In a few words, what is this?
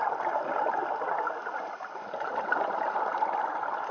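scuba bubbles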